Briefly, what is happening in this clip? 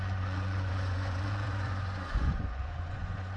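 Off-road SUV's engine running at a steady, held speed under load as the vehicle strains to get out of deep, hard-packed snow without making headway.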